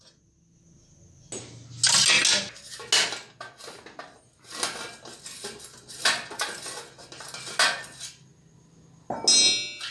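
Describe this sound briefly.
Hand tools and steel bicycle parts clinking and knocking against each other as an old rusted bicycle is taken apart.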